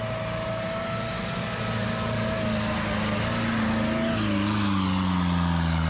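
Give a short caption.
Off-road 4x4's engine revving hard under load as it climbs out of a dirt ditch.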